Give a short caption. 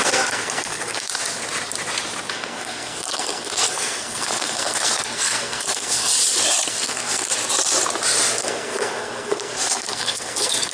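Plastic film crinkling, with irregular scrapes and taps as a marble hearth slab is handled and set down onto freshly troweled adhesive.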